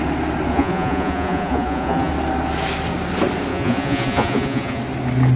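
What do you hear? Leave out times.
KATO HD512E crawler excavator's diesel engine running steadily as it digs wet mud, with a thin whine that rises and falls and a few short knocks.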